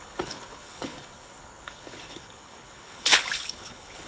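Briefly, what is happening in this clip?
Light clicks and knocks of a rifle and its sling being handled.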